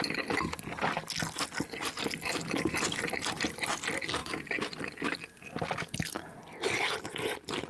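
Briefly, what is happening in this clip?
Close-miked mukbang eating sounds: wooden chopsticks and a spoon clicking and scraping in a ceramic bowl of pork-and-rice soup (dwaeji-gukbap), with wet chewing and crunching.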